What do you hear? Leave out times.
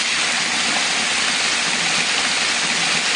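Water falling and splashing in a steady, even rush that does not change.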